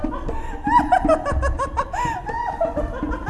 stanno provando sul palcoscenico La locandiera di Carlo Goldoni. voci di attori e tecnici. edirol R-09HR